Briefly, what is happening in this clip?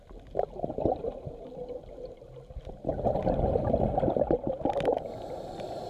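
Scuba diver breathing through a regulator underwater.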